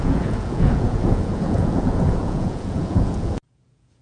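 Thunder rumbling over steady rain, loud and heavy in the low end, cutting off suddenly about three and a half seconds in.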